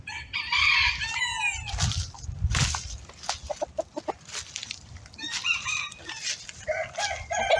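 Chickens calling: a rooster crowing and clucking in a string of separate calls, the loudest near the end. A low rustle and bump about two seconds in.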